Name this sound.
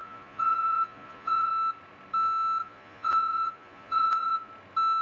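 backup alarm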